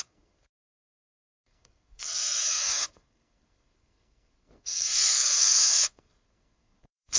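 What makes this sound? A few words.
cockroach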